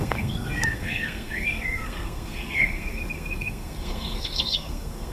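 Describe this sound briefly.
Wild birds chirping and calling over a low outdoor background rumble.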